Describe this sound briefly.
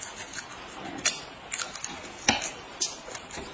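Eating with chopsticks: irregular small clicks and taps from chewing and from chopsticks against a plate and a paper cup, with a few sharper clicks among them.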